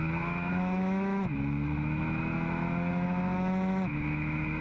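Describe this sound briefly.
YCF 125cc four-stroke pit bike engine at hard throttle, heard from a camera mounted on the bike. The revs climb steadily and drop sharply at each upshift, about half a dozen times, and fall away into corners, with a steady high whine over the engine note.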